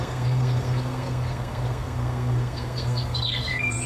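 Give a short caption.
Garden birds singing.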